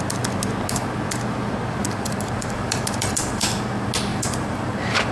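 Typing on a laptop keyboard: irregular key clicks, sparse at first and coming thickest between about two and a half and four seconds in.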